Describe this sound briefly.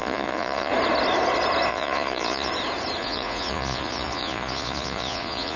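A three-car 103 series 1500 electric multiple unit running away into the distance.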